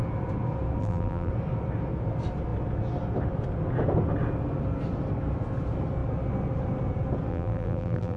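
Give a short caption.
Siemens Velaro E320 (Eurostar Class 374) IGBT traction inverter whining as the train brakes electrically on 1,500 V DC, heard on board over the steady rumble of the wheels on the rails. Its steady tones shift as it slows.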